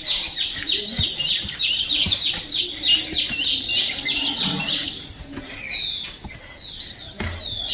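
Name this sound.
bird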